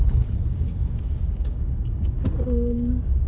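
Car running, heard from inside the cabin as a steady low rumble, with a short low humming tone about two and a half seconds in.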